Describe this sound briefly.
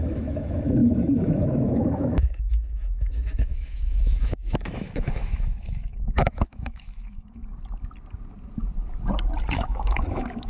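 Muffled underwater sound of scuba divers' exhaled regulator bubbles, a dense low rumbling and gurgling, with a few short higher hisses.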